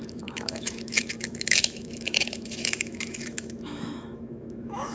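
An eggshell cracked and crushed with one hand over a bowl: a dense run of crackles and sharp snaps lasting a couple of seconds.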